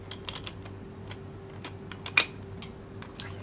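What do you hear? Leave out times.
Plastic Mondrian Blocks puzzle pieces being picked up and set down one by one into the plastic grid tray of the case: about fifteen sharp clicks and taps at irregular intervals, over a faint steady hum.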